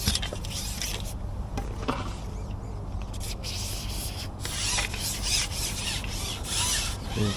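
Rubbing and scraping of a carbon fishing pole being handled and fed out through the hands, with irregular knocks and a busier stretch of scraping in the second half.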